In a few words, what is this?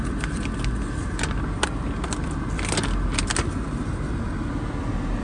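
paper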